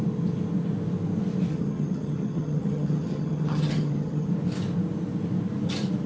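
Steady low hum of a restaurant kitchen's ventilation, with three light clicks of utensils about four, five and six seconds in.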